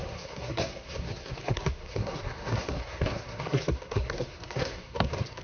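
A person walking in a bulky homemade robot costume: an uneven run of soft footsteps and short knocks.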